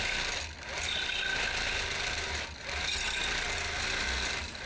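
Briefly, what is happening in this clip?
Longarm quilting machine stitching as the machine head is guided freehand across the quilt.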